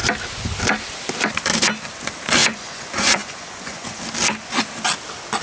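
Large kitchen knife chopping onion on a wooden cutting board: about nine irregular strikes, then a longer scrape near the end as the blade pushes the chopped onion across the board.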